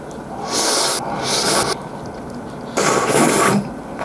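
A person slurping cold ramen noodles (hiyashi chuka) in four loud, airy slurps, two about half a second in and two more past the middle.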